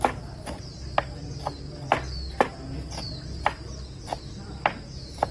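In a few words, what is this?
knocks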